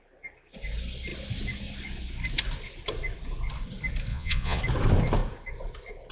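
Dacia Duster engine starting up about a second in and then running with a steady low rumble, with knocks and rattles from the car. A faint high ticking, about two or three a second, goes on throughout.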